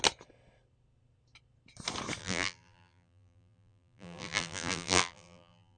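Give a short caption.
Paper being folded and unfolded by hand.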